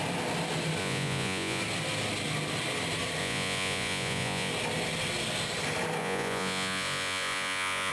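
Table saw running steadily with a 3/4 inch stacked dado blade fitted, a loud, even motor-and-blade hum with no change in pitch.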